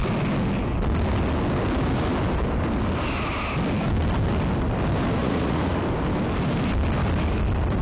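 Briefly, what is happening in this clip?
Aerial firework shells bursting in a dense, continuous barrage, the explosions overlapping into one unbroken rumble so loud the recording is overloaded.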